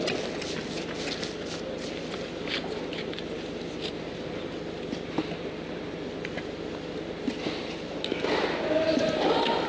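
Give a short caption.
Indoor tennis hall ambience during a break in play.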